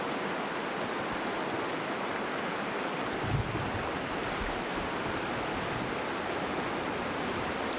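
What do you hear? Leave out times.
Shallow, fast river water rushing steadily over rocks.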